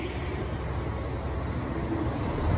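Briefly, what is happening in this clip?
KiHa 261 series diesel train pulling out and rolling past.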